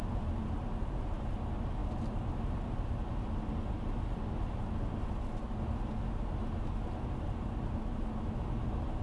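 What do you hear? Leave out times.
Steady interior noise of a BMW 730d saloon cruising at speed: tyre and road noise with the 3.0-litre straight-six diesel running, and a steady low hum.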